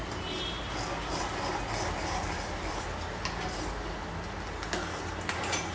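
Steel ladle stirring thick soup in a steel pan, swishing through it and clinking against the pan a few times, over a steady low rumble.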